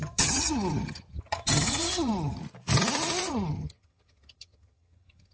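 Air impact wrench buzzing loosened bolts off a tractor's dual-wheel hub: three bursts, each rising then falling in pitch, the last ending about three and a half seconds in. A few light clicks follow.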